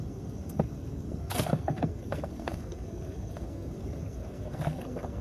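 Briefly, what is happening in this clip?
Steady low wash of water and wind around a small wooden fishing boat, with scattered light knocks of tackle against the hull.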